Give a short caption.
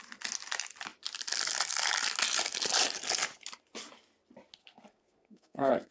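Plastic and foil trading-card pack wrappers crinkling and tearing as packs of football cards are opened by hand. It comes in repeated short rustles.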